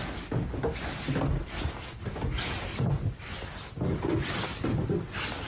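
A person's slow footsteps: soft, uneven thumps about one or two a second, the loudest about four seconds in, with the rustle of a phone being handled.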